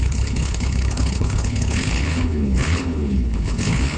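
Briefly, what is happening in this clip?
Open-wheel race car's engine running near idle.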